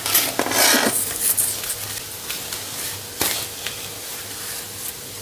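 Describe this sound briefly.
Hand-stitching leather.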